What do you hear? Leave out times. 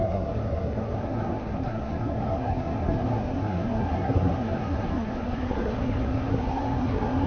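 Tokyo Metro 05 series commuter train running, heard from inside a car.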